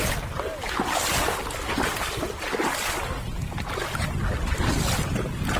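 Wind buffeting the microphone over running river water, a steady rushing noise with a fluttering low rumble and irregular louder gusts or splashes.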